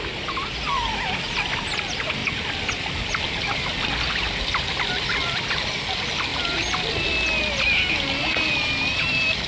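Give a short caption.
A group of Asian small-clawed otters playing.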